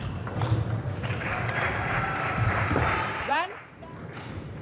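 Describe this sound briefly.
A table tennis rally: the plastic ball clicking back and forth off rackets and table in a quick, irregular series of knocks.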